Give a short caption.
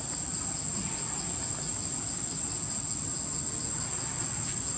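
A steady, high-pitched insect drone, with a faint fast pulsing beneath the tone.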